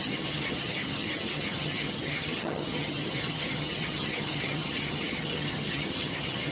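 Green Brazil coffee beans tumbling and scraping inside a hand-held mesh roaster that is shaken back and forth over a gas burner. The rustle comes in a steady rhythm of about three shakes a second, with one sharper click about two and a half seconds in. This is the early drying stage of the roast, well before first crack.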